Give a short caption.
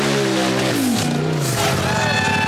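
Polaris RZR side-by-side's engine revving up and down under load as it climbs a steep muddy hill.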